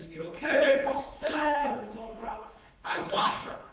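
Speech: a woman talking in a room.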